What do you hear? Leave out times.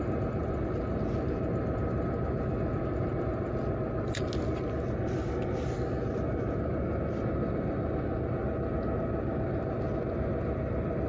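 Steady low rumble of outdoor background noise with a faint steady whine above it, broken by a few sharp clicks.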